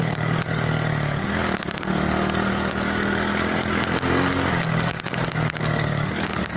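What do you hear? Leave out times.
Small motorcycle engine running while riding.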